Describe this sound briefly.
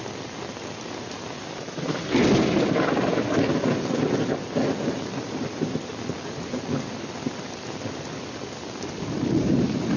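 Steady rain with repeated thunder.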